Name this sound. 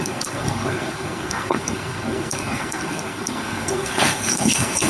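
clicks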